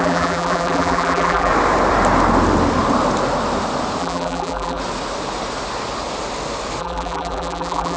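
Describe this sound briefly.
Road traffic: several cars passing close by one after another, each swelling up and fading away, over a steady background hiss.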